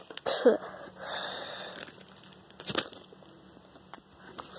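Rustling and crinkling of bedding and a doll's clothes as a toy baby doll is handled, with a few sharp handling knocks, the loudest about half a second in.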